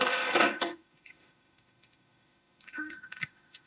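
A short clatter of handling noise about a second long, then a few faint clicks near the end, as a pair of scissors is picked up and opened over a stone countertop.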